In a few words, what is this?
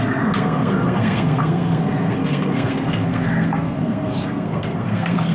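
spoon and bowl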